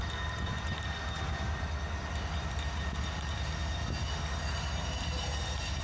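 Loaded coal hopper cars of a freight train rolling past: a steady low rumble of steel wheels on rail with scattered light clicks, and a faint high-pitched wheel squeal.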